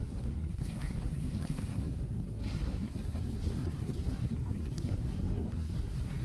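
Wind buffeting the microphone as a steady low rumble, with faint splashes of small waves lapping on the water.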